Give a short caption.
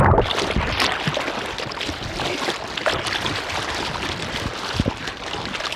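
Ocean surf washing, with wind on the microphone.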